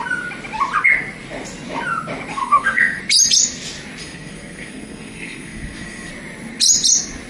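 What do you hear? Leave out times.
Oriental magpie-robin (kacer) calling: several loud, harsh, high-pitched bursts with short whistled notes and slurs in between. These are the challenge calls a kacer gives toward a rival, here right after its bath.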